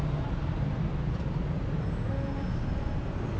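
Steady city street traffic noise: a continuous low engine rumble from passing vehicles, with no single event standing out.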